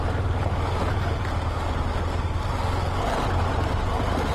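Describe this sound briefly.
KTM 250 Adventure's single-cylinder engine running steadily as the motorcycle is ridden along an off-road trail, with a haze of wind and tyre noise over it.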